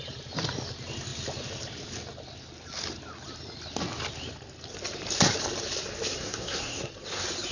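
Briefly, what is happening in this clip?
Bare hands squeezing and slapping wet cow dung mixed with straw.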